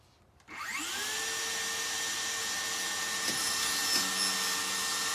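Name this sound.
power tool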